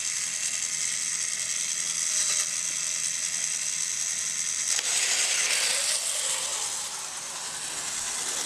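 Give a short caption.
Sharp plastic clicks and knocks as toy train cars are set back on plastic track.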